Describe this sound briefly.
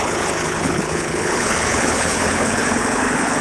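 Single-deck bus engine idling at a stop.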